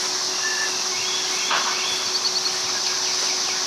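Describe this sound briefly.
A small foam-board RC plane's electric motor and propeller whining overhead.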